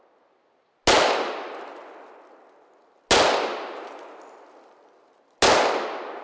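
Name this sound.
pistol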